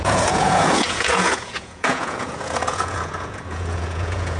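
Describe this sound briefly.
Skateboard sounds.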